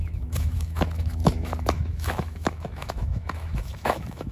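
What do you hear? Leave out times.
Scuffling and footsteps on wood chips and concrete as two boys wrestle, with many short knocks and scrapes, and brief grunts and gasps in between.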